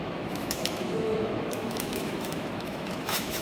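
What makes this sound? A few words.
packaging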